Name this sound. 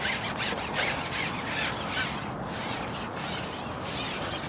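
crow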